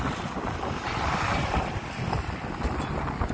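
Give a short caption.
Diesel engines of heavy earthmoving machinery (dump trucks and a bulldozer) running, the engine noise swelling and easing several times.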